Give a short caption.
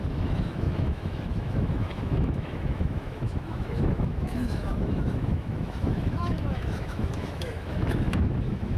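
Wind buffeting the camera microphone: a loud, steady low rumble that swells and falls throughout.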